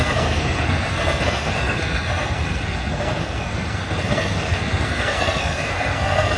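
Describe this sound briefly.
Intermodal freight train cars carrying double-stacked containers rolling past close by. A steady low rumble of steel wheels on rail runs with a repeating clack and rises and falls slightly as the cars go by.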